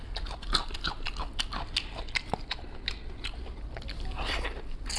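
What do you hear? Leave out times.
A man biting and chewing braised chicken heads: a dense, irregular run of sharp clicks and crackles.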